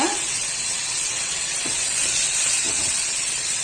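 Small onions, garlic and tomato pieces sizzling steadily in oil in a pan, with a couple of faint taps near the middle.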